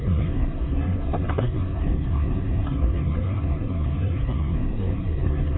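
Raccoons eating dry pet food from metal bowls: a few faint clicks and crunches, a small cluster about a second in, over a steady low background hum.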